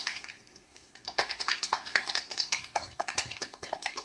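A plastic slime shaker cup shaken by hand, the water and slime activator inside sloshing, with quick irregular clicks and rattles from the cup; the shaking pauses briefly about half a second in.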